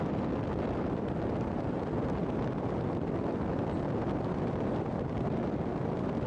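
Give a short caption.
Polaris Slingshot three-wheeler driving at steady road speed.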